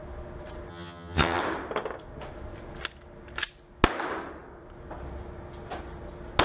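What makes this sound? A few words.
pistol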